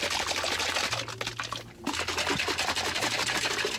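A protein shake being shaken hard in a plastic shaker cup, a rapid rattling and sloshing in two bursts with a brief break about two seconds in. It is being shaken to mix in powder left stuck under the lid.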